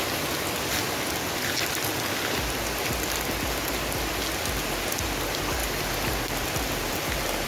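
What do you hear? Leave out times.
Steady rain falling, heard as an even hiss with scattered sharp taps of drops.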